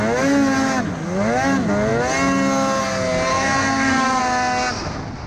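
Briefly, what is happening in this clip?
Polaris Matryx RMK 850 snowmobile's two-stroke twin engine running at steady high revs.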